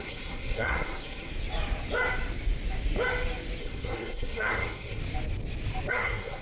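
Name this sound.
animal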